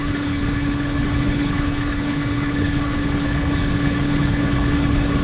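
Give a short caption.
Bixler radio-control plane heard from a camera on board: its electric motor and propeller run at a steady pitch.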